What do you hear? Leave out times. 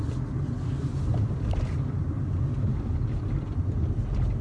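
A car driving along a road: a steady low rumble of engine and tyres, with a few faint clicks.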